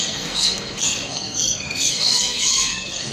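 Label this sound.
birds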